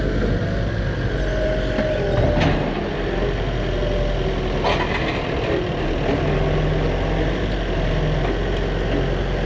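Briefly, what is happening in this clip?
Heavy vehicle engine running steadily.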